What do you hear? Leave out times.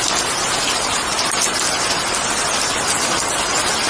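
Steady rain: an even hiss of falling rain with scattered sharper drop ticks.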